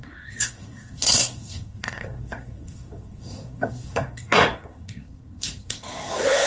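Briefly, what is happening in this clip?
Scattered sharp clicks and knocks of pliers working a bolt and nut in a plastic fitting on an aluminium spar.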